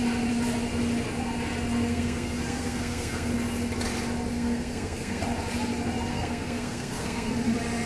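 A motor-driven machine running steadily at constant speed, giving an even hum with a low rumble, with a few faint knocks from concrete work over it.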